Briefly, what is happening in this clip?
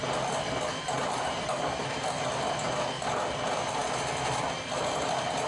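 Electric hand mixer running steadily, its beaters churning thick cake batter of creamed butter, sugar and eggs in a glass bowl.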